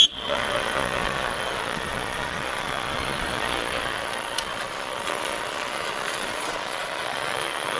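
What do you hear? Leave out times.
Riding noise from a Yamaha R15 V3's 155 cc single-cylinder engine, with tyre roar and wind buffeting on a helmet-mounted camera, in town traffic.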